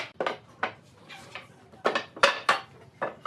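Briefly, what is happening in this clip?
Loose pine boards knocking and clattering against one another and the wooden bed frame as they are picked up and laid down as slats.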